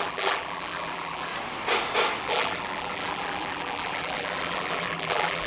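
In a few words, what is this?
knocks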